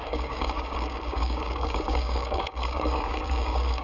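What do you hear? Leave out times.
Mountain bike rolling over a rocky dirt singletrack, heard from a handlebar-mounted camera: a steady low rumble with constant rattling and clicking as the bike and mount jolt over stones and gravel.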